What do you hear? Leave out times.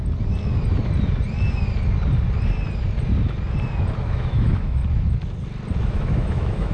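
Steady low rumble of a vehicle with wind noise on the microphone, and a faint high ticking throughout.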